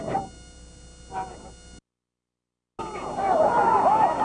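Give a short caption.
Outdoor crowd of spectators chattering, with no single clear voice.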